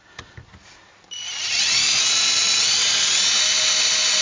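DEKO cordless drill starting up about a second in after a few faint clicks, then running at steady speed with a high whine as it drills a hole through a plastic scooter body panel.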